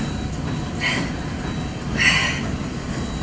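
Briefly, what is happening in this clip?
Cable machine worked through bicep curls.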